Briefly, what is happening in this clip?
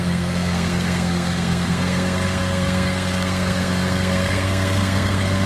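Evinrude outboard motor running steadily, heard close up from the boat it drives.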